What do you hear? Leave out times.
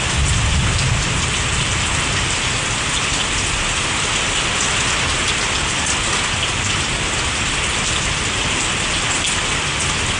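Heavy thunderstorm rain falling steadily, with a constant hiss and patter of drops.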